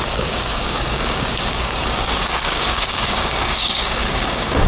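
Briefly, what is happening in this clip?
Cassava fritters deep-frying in a pot of oil on medium heat: a steady sizzle with flurries of crackling as chopsticks stir the pieces.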